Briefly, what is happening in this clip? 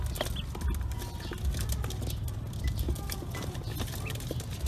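A group of ducklings peeping softly and feeding, with many small clicks and taps of bills pecking crumb feed in an aluminium bowl, over a low steady rumble.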